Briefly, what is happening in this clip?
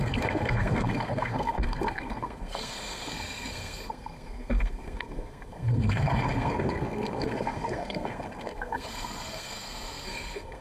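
Scuba diver breathing through a regulator, heard underwater: about four slow breaths, each a short high hiss of air drawn through the regulator and a longer rumbling, gurgling rush of exhaled bubbles.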